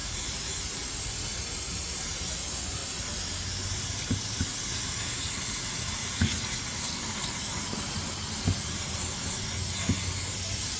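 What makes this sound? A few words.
aerosol spray can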